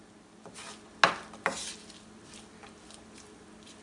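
Wooden spoon knocking twice against a frying pan while stirring sautéing vegetables, with fainter scrapes and ticks of the stirring over a faint steady hum.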